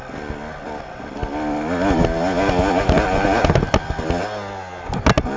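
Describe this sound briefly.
Kawasaki dirt bike engine being ridden hard, its revs rising and falling again and again, with sharp knocks and rattles scattered throughout from the bike jolting over a rough dirt trail.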